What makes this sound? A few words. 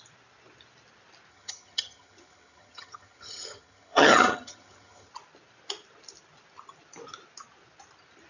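chewing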